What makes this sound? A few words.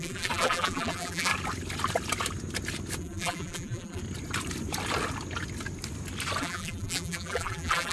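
mud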